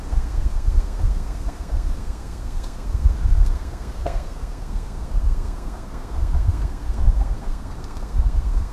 two trees, piramida - creaking trees
birds singing and pecking, gentle wind, traffic noise beyond the hill ... and few tree creaks
Maribor, Slovenia, 25 December 2012